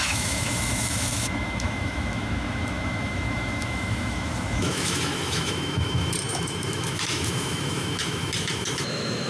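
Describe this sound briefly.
Stovetop cooking sounds while udon noodles are stir-fried in a frying pan: a steady hiss and hum with a faint high whine, and scattered clicks and taps of a utensil against the pan.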